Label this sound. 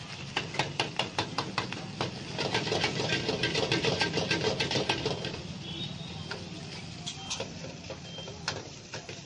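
cooking utensils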